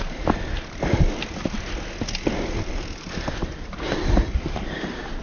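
Mountain bike riding down a rough trail: tyres rolling over rocks and gravel with irregular knocks, rattles and low thumps from the bike as it hits bumps.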